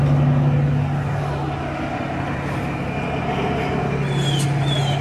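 Street ambience: a steady low hum of vehicle engines with traffic noise, and a few short, high, falling chirps near the end.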